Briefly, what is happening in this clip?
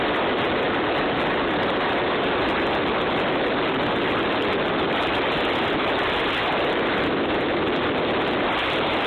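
Motor scooter ridden along a road: its engine runs under loud, steady wind buffeting on the microphone, with no changes in pace.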